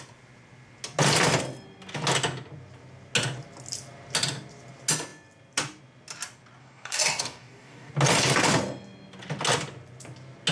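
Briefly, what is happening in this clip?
Jennings Sun Chief five-cent slot machine being played, its handle pulled over and over.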